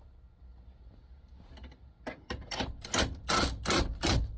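Socket wrench working a steering-column mounting nut loose: a quick run of sharp rattling clicks, about four a second, starting about two seconds in after a few faint knocks.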